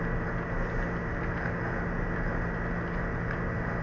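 Steady background drone with a low, even hum and hiss.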